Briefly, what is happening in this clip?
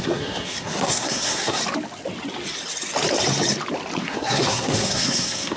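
Sea water slapping and washing against the hull of a small fishing boat, coming in irregular surges.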